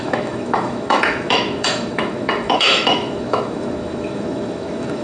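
Wooden spoon knocking and scraping against a bowl as chopped bell pepper is emptied into a slow cooker: a run of irregular clicks and knocks, about three a second, that stops a little past halfway.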